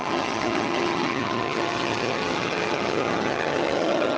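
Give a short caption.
Radio-controlled float-plane model's engine and propeller in flight, running steadily with its pitch shifting up and down.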